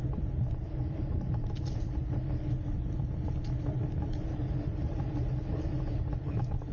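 Steady low rumble of riding a Jetson Bolt Pro electric bike along a concrete sidewalk, with a faint steady hum riding over it.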